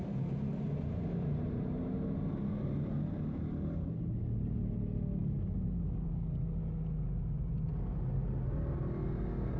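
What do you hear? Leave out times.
Muscle-car V8 engines cruising at motorway speed: a steady, loud low drone from the engines and exhausts, heard from inside a car passing through a road tunnel. The sound shifts abruptly several times.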